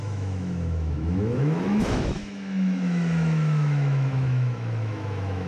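A BMW 114i's turbocharged N13 four-cylinder, fitted with a straight-pipe exhaust, is blipped from idle. The revs climb about a second in. A Turbosmart Kompact dual-port blow-off valve lets out a sharp whoosh as the throttle closes just after two seconds. The revs then sink slowly back toward idle.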